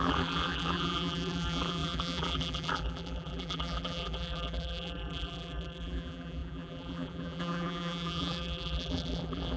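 A motor vehicle running steadily, with engine pitch that wavers up and down from time to time.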